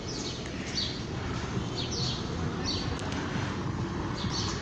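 Small birds chirping repeatedly in short, high, downward-sliding calls over steady low background noise, with one brief click about three seconds in.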